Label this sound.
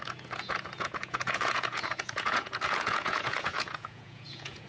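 flour packet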